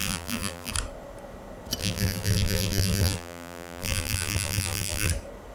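Keystrokes on a switch-tester pad fitted with Zealios 67g tactile switches and Zilent 67g switches, the dampened, quieter version of the Zealios. The keys are tapped in three quick runs separated by short pauses.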